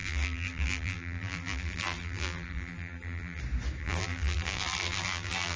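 Paper dollar bills being handled and folded: soft rustling with scattered crisp snaps. A sharp click comes about one and a half seconds in, and the loudest rustling comes near the end.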